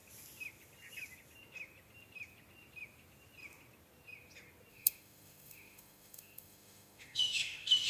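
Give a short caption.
Grey francolin calling.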